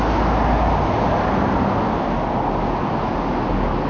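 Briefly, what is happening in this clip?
Steady road traffic on a rain-wet street, a continuous wash of tyre and engine noise that swells and eases gently as vehicles pass.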